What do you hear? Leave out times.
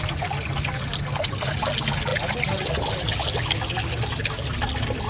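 Water trickling and splashing into a stone basin as a ladle is filled at the spout and poured out over hands and onto a stone statue.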